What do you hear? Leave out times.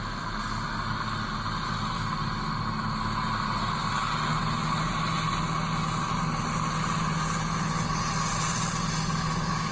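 Gleaner combine harvester running steadily in a wheat field with an even engine and threshing hum.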